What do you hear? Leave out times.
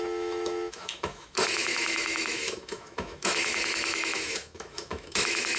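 Rotary-dial telephone: the handset lifts off with a few clicks.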